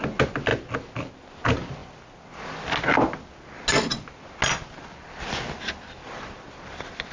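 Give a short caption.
Scattered light clicks, taps and rubbing of small metal hand tools and Allen keys being handled and set down on a workbench mat.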